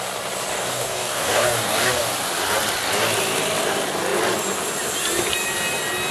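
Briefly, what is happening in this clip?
Electric RC aerobatic plane's brushless outrunner motor and 14x6 propeller droning overhead.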